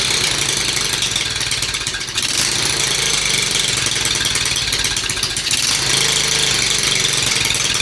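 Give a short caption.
Single-cylinder 125cc Lifan clone four-stroke engine in a Honda Z50R mini bike, running just after starting while its idle is being adjusted at the carburettor.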